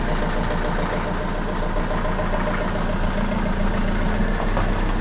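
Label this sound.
car engine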